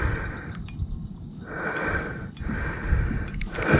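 A man breathing hard and fast from the effort of fighting a heavy channel catfish on rod and reel: a string of rushing breaths, about one a second, as he winds in the spinning reel.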